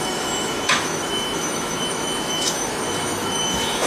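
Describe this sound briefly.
A few light, scattered metal clicks and taps as a metal spacer bar is fitted over the rear main-cap studs of a Cummins main bearing girdle, over a faint steady background hiss.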